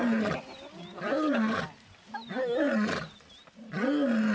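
A lioness calling in a series of loud roars, four in a row about a second and a half apart, each rising and then falling in pitch.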